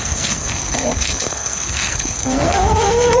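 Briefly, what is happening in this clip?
Backyard hens making soft calls now and then.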